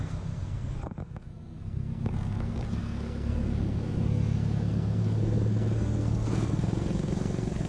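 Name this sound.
motorcycle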